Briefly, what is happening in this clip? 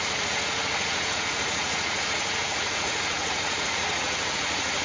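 Band sawmill cutting lengthwise through a trembesi (rain tree) log: the machine runs with a loud, steady whir and hiss as the blade rips the wood.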